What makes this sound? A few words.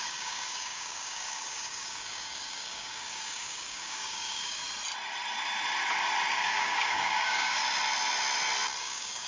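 band saw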